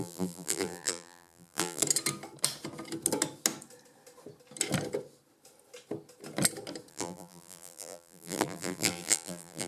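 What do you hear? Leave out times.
Hand grips clicking and rasping on a toilet fill valve's back nut as it is tightened from under the cistern, in short bursts of stroke-by-stroke turns with brief pauses between them.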